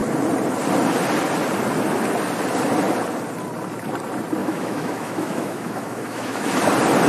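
Ocean surf: waves breaking and washing up a sandy beach. The wash swells about half a second in, eases, and swells again near the end.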